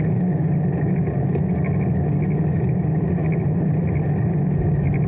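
Steady rolling rumble of bicycle tyres on asphalt, mixed with wind buffeting a camera mounted on the moving bike. About a second before the end it cuts off abruptly to a quieter, gusty wind noise on the microphone.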